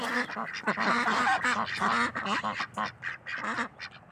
Sound effects > Animals
Waterfowl - Ducks; Various Domestic Ducks Quacking, Close Perspective
Recorded with an LG Stylus 2022.